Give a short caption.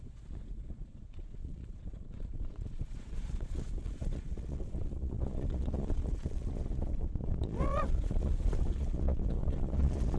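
Wind buffeting a handheld action camera's microphone as a skier picks up speed downhill, mixed with skis scraping over packed snow.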